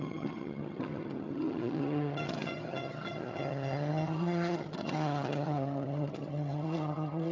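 Rally car engines revving hard, the pitch climbing and dropping again with each gear change and lift-off. A few sharp cracks come about two and four and a half seconds in, and there is a high whine at times.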